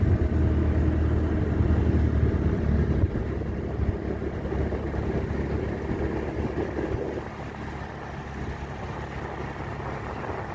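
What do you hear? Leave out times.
A vehicle engine pulling away from a stop.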